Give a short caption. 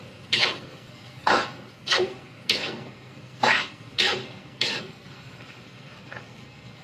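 Metal spatula scraping and clanking against an aluminium wok in irregular strokes as flat rice noodles are stir-fried, over a steady low frying sizzle.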